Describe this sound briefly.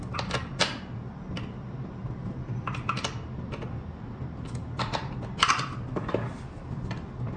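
Irregular sharp metallic clicks and taps of a hand tool working a bolt on an electric scooter's front suspension, a few louder clacks among them, over a steady low hum.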